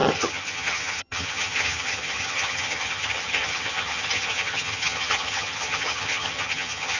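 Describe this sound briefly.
Potato strips and fish roe sizzling in hot oil in a metal wok.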